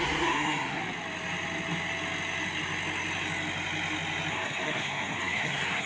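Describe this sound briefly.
Massey Ferguson 385 tractor's four-cylinder diesel engine running hard while pulling a heavily loaded brick trailer through soft sand.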